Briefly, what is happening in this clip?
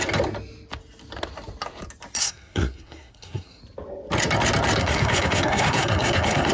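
BERNINA sewing machine with a roller foot stitching clear vinyl to a fabric zipper gusset.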